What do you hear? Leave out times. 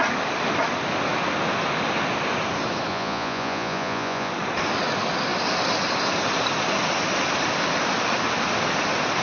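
Muddy river floodwater rushing steadily in a torrent.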